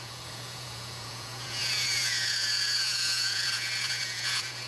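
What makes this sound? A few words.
dental micromotor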